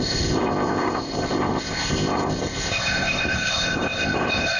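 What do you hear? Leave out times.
Narrow-gauge K-36 Mikado steam locomotive #489 hissing steam at a standstill, with a steady high whine alongside.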